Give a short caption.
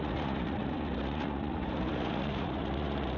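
Cheetah race car's V8 engine idling loudly through its open velocity-stacked carburettors.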